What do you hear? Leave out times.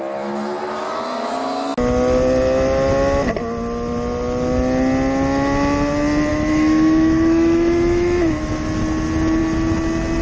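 Sportbike engine heard onboard at speed on a race track.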